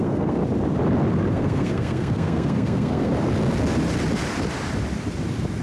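Atlantic surf washing in over the shore in foam, with strong wind buffeting the microphone. The hiss of the water swells about four seconds in.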